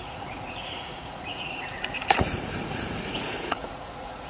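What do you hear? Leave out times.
Forest stream ambience: a steady drone of insects with a high, even tone, and short bird chirps repeating throughout.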